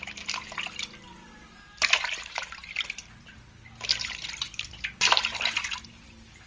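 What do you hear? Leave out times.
Water sloshing and splashing in a metal pot as unpeeled bananas are washed by hand and lifted out, in irregular bursts.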